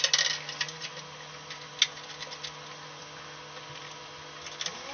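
Small metal clicks and rattles of screws being fitted to a motherboard in a metal PC case: a short clatter under half a second in, a single sharp click a couple of seconds later and light ticks in between, over a faint steady hum.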